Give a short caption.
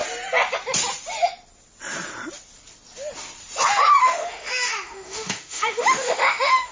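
Young girls laughing, shrieking and calling out as they play.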